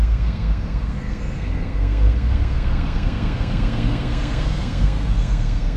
all the mornings of the ... - jun 4 2013 tuesday 06:59